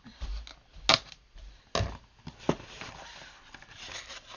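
A box being opened and its packaging handled: a few sharp clicks or taps, the loudest about a second in and others about two and nearly three seconds in, with light rustling between.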